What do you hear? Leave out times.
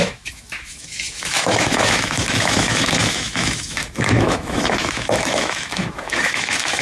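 Blocks of gym chalk being crushed by hand, crunching and crumbling.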